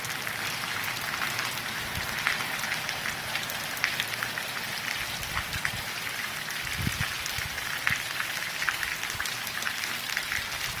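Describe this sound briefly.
Steady light rain falling on a wet paved street, a constant hiss of rainfall with many close drops ticking.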